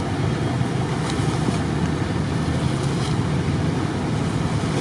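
Steady outdoor background noise: an even hiss with a low rumble underneath and a few faint clicks.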